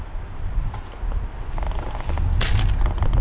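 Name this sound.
wind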